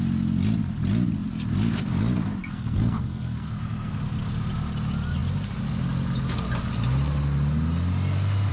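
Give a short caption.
Suzuki Samurai rock crawler's engine under load at crawling speed, revving up and down in short pulls as the rig works over concrete slabs and rocks.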